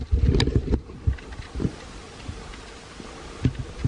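Wind rumbling on a handheld camera's microphone, with heavy thumps of the camera being handled, most of them in the first second, and a short sharp click about half a second in.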